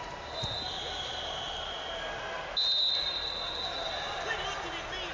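Referee whistles blowing in a large hall over a murmur of crowd voices, with one loud, short blast about two and a half seconds in. Short squeaks come near the end.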